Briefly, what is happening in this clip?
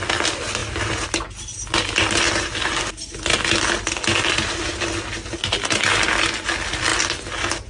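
Hands squeezing and crushing reformed gym chalk blocks and loose chalk powder: dense, crisp crunching and crumbling, broken by several brief silent gaps.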